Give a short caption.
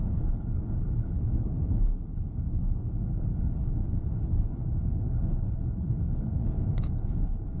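Inside the cabin of an Airbus A330 taxiing: a steady low rumble from the engines and rolling gear, with an even engine whine on top. A few faint clicks come through now and then.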